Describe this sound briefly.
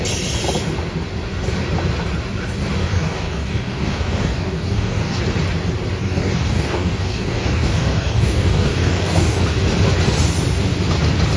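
Freight train rolling past.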